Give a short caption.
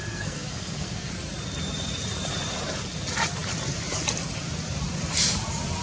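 Steady low outdoor rumble, like distant traffic, with a few faint clicks and short hissy bursts.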